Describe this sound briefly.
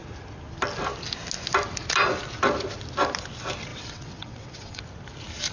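Scattered light clicks and scrapes of hose clamps and hand tools being worked back down onto the rubber fuel hoses at a newly fitted fuel filter.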